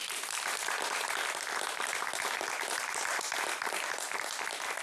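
Audience applauding: many hands clapping at once, a dense, even patter.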